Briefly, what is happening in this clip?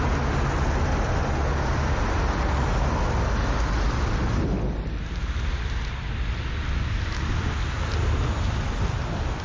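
Wind rushing over the microphone of a moving bicycle, mixed with the sound of car traffic on the road alongside.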